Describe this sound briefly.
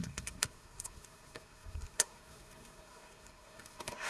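A few faint clicks of film and small metal parts being handled in the threading path of a Silma 250S Super 8 projector.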